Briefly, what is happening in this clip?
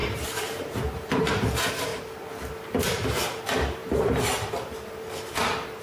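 Aluminium sheet-metal nose rib knocking and rattling against a wooden hand bending tool and the workbench top as its edge flange is levered over to take the bow out of the rib.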